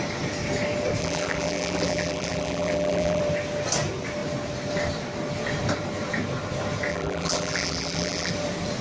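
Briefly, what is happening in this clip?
Automatic facial tissue film packing machine running in cycles.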